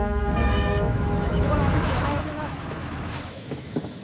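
Bus horn tooting briefly near the start, followed by a loud hiss of air brakes that swells and fades over about two seconds.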